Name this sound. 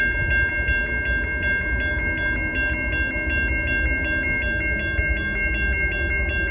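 crossing bell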